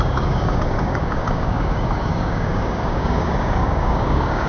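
Steady city road traffic noise: vehicle engines and tyres running on a busy street, with no single event standing out.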